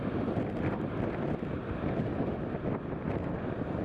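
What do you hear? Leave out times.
Strong gusty wind buffeting the microphone over the rumble of a Boeing 737's jet engines as the airliner rolls out on the runway after landing.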